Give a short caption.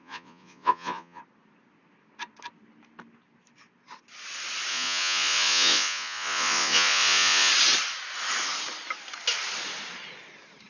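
Scattered light clicks and taps of hand tools handled on timber.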